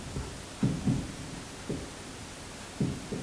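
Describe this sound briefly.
Aerial firework shells bursting overhead: a run of about ten dull, muffled booms at uneven intervals, some in quick pairs, over a steady hiss.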